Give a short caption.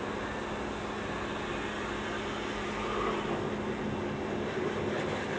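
Pressure washer running steadily with a constant hum, its water jet hissing against the car's rear; the hiss shifts as the jet moves across the body.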